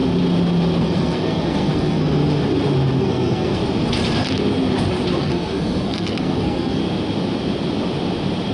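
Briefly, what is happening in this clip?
A 2018 Gillig city bus under way, heard from inside the cabin: steady engine and road noise.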